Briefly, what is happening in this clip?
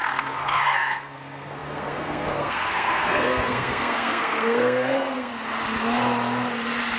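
High-performance cars, a BMW M5 saloon and a Nissan 370Z, driven hard through track corners: engines revving up and down through gear changes, with tyre squeal as they slide.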